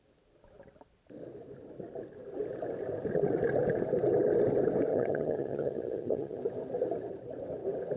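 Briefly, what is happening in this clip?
Underwater sound picked up through a camera housing.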